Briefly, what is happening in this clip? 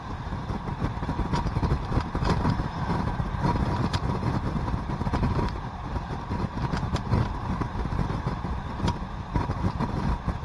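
ALn 668 diesel railcar running along the line, heard from on board: a steady engine drone with wheel-on-rail rumble and scattered sharp clicks from the track.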